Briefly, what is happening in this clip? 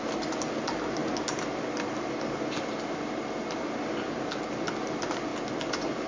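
Typing on a computer keyboard: scattered, irregular key clicks over a faint steady hum.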